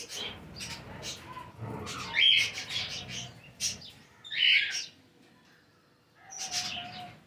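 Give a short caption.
A flock of lovebirds chirping in sharp, high-pitched calls that come in clusters with short pauses between them.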